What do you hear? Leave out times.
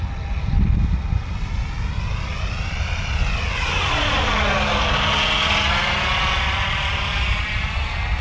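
Radio-controlled model airplane's motor and propeller whining as it flies overhead, the pitch sliding up and down as it passes and changes throttle.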